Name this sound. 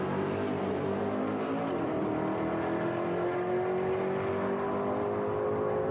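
car engine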